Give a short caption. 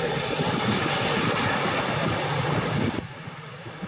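Airbus A350 on landing approach.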